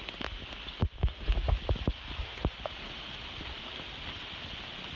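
Heavy rain pouring down onto a lake's surface, a steady hiss, with several sharp close taps in the first three seconds.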